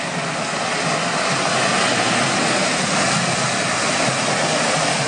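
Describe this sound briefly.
Mitsubishi Pajero Sport engine working hard under load as the SUV ploughs through deep mud and water.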